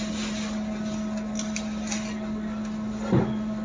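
Steel tongs clicking and scraping against a large aluminium stock pot as a braised beef strip loin is turned, with a few light clicks and one louder knock about three seconds in, over a steady low hum.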